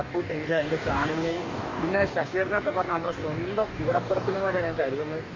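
A man talking, with a faint steady low hum of road traffic underneath.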